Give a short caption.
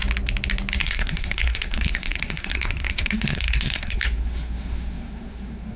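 Fast typing on a jris65 65% mechanical keyboard with linear Gateron Ink Black switches, a polycarbonate plate and Poron plate foam.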